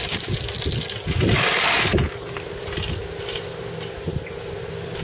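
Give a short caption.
Wood pellets poured from a plastic jar into a stainless steel stove pot.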